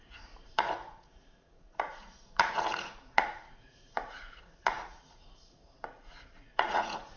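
Kitchen knife cutting rounds of smoked chicken sausage into quarters on a plastic cutting board. Short knocks of the blade on the board come roughly once a second, unevenly spaced.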